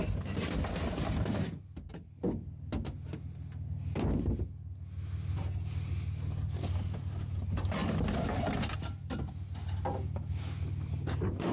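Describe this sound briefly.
Flattened cardboard boxes rustling, crackling and scraping against the sides of a plastic recycling bin as they are pushed aside by hand, in irregular bursts with short pauses. A steady low rumble runs underneath.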